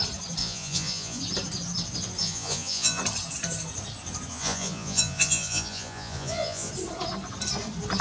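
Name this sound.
spoon and bowl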